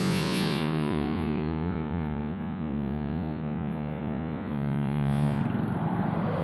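Motor vehicles running in traffic on a rain-wet road: a steady engine hum, which swells louder about four and a half seconds in.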